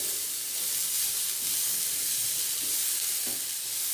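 Grated beetroot sizzling in a little oil in a nonstick pan, with a steady hiss, while a wooden spatula stirs and scrapes through it a few times.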